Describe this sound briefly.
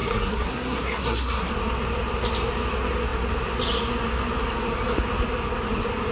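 Honeybees buzzing steadily at a hive entrance as many bees fly in and out.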